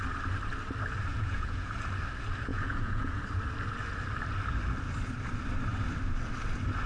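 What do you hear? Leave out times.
Wind buffeting the on-board camera's microphone and water rushing along the hull of a 49er skiff sailing at about 7 to 9 knots: a steady, gusty rumble with a constant hiss over it.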